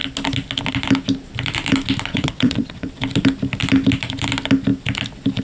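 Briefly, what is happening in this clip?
Typing on a Mode Sonnet 75% custom mechanical keyboard with Gateron Oil King switches, in a foam-filled aluminium and brass case on a silicone base. The keystrokes are fairly quiet and come in quick runs with short pauses between them.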